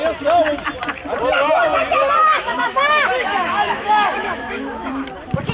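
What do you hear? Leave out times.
Several voices on a football pitch calling out and talking over one another, with no words clear enough to make out.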